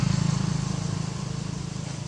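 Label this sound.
rumble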